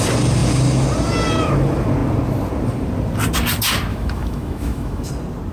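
Cat giving one faint meow about one and a half seconds in, followed by a few short sharp clicks or rustles near four seconds, over a low steady hum.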